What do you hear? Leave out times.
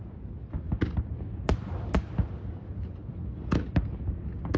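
Aerial firework shells bursting in rapid, irregular succession: a dense run of sharp bangs and booms over a continuous low rumble.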